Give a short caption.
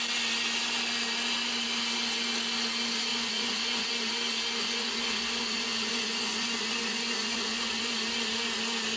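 NutriBullet personal blender running steadily as it blends frozen orange segments, ice and water into a shake. Its motor hum holds one pitch.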